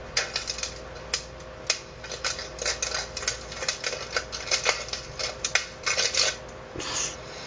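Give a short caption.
Rapid, irregular crackling and popping from a PC CD-ROM drive and hard drive burning up on mains voltage, heard through a laptop's speakers over a steady hum.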